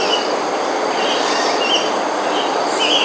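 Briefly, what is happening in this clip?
Morning outdoor chorus: scattered short bird chirps and a couple of quick trills over a steady high insect drone and a constant low background hum.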